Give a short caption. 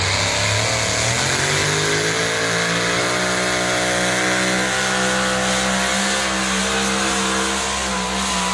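Pulling truck's engine at full throttle dragging a weight sled.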